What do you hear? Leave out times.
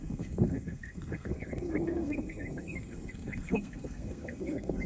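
Footsteps of someone walking on a paved road, heard as irregular low thumps.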